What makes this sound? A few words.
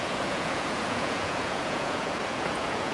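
surf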